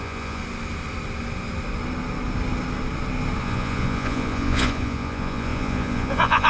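Yamaha WaveRunner jet ski running at speed: a steady engine drone over the rush of spray and wind. A single sharp tap comes about five seconds in.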